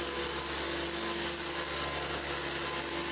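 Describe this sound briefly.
A 1975–76 Hoover Convertible U4123 upright vacuum cleaner running steadily as it is pushed over carpet. Its motor and beater-bar brush roll make a loud, even whine.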